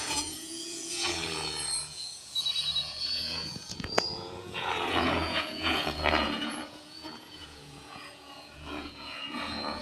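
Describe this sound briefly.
Align T-Rex 550L electric RC helicopter flying aerobatics: its rotor blades and motor whoosh in loud surges that rise and fall in pitch as the blade pitch changes.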